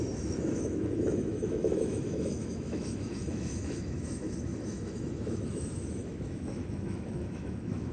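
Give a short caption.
Freight train cars rolling past a grade crossing.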